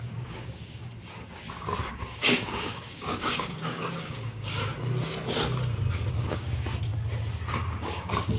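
Golden retrievers playing close to the microphone, one growling low and rough from about three seconds in. A sharp knock, the loudest moment, comes about two seconds in.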